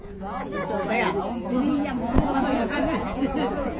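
Speech only: several people talking at once in overlapping chatter, with one sharp knock a little past halfway.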